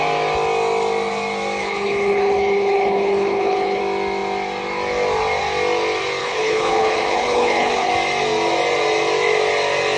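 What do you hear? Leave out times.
Small compressor of a cordless air inflator running, pumping up towards its 50 PSI setting.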